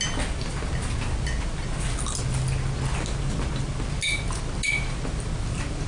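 Close-up eating: a person chewing fried potatoes while a metal fork scrapes and taps on a plate, with two sharper ringing clinks of fork on plate a little after three and a half and four and a half seconds in.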